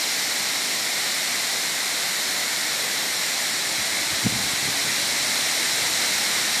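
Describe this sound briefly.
Broad, multi-tiered waterfall spilling over rock ledges into a pool: a steady, loud rush of falling water.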